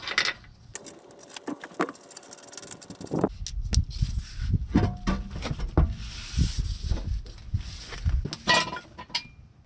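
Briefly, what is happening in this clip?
Metal clinks, knocks and scrapes of tools, jack stands and wheel bolts as a car's rear wheel is taken off.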